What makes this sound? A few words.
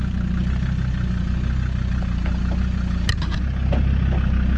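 vehicle engine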